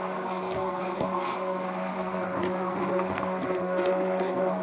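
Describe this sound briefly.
A handheld immersion blender runs steadily in a glass jar with a constant motor whine, blending a thickening mix of milk, sugar, cocoa and vegetable oil into chocolate spread.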